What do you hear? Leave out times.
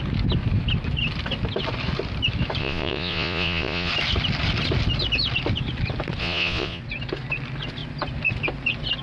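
Broiler chicks peeping in many short, high cheeps while they peck grain from a plastic feeding tray, with frequent small sharp clicks of beaks striking the feed and tray.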